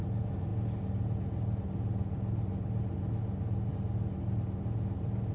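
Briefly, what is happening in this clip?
A commercial truck's diesel engine running steadily, heard from inside the cab, held at a raised idle while the air compressor builds brake air pressure.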